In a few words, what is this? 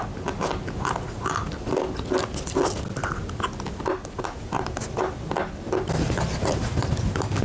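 chewing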